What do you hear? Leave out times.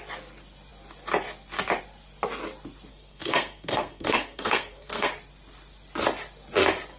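Kitchen knife chopping an onion on a wooden cutting board.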